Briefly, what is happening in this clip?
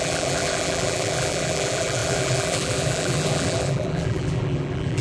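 A steady low mechanical hum under an even hiss.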